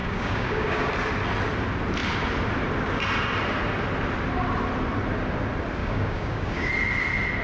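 Ice hockey rink ambience: a steady low rumble with skates scraping the ice and a couple of sharper clacks or scrapes about two and three seconds in.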